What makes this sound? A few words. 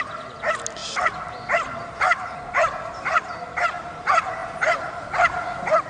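dog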